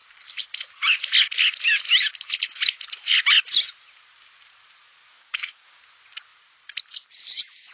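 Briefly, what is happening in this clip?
White wagtail calling: a rapid twittering run early on.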